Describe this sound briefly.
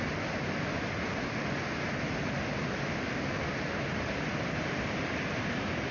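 Water pouring over a low fall into churning white water: a steady, unbroken rushing.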